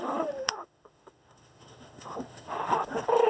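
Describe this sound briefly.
Pinscher puppies squabbling, growling and yapping in two bouts.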